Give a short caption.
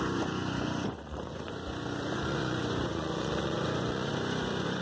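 Motorcycle engine running at low speed over rough grass.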